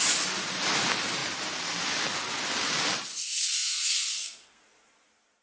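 A loud, even rushing hiss for about three and a half seconds, then a brighter, higher hiss for about a second that fades out.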